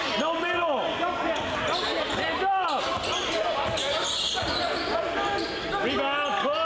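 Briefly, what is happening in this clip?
Basketball game in a gym: a ball bouncing on the hardwood court among players' and spectators' voices.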